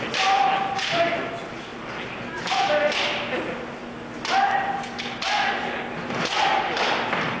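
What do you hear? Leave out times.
Kendo bout: bamboo shinai cracking against each other and against armour, with repeated sharp knocks and thuds.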